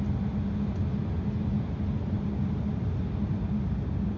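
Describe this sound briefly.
Turbofan engine and airflow noise inside an airliner cabin on approach to landing: a loud, steady low rumble.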